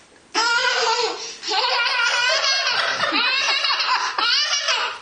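Toddler laughing loudly in high-pitched peals: a first short bout about half a second in, a brief break, then a longer run of laughter that stops shortly before the end.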